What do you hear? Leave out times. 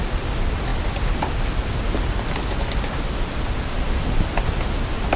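Scattered, irregular keystrokes on a computer keyboard over a steady hiss.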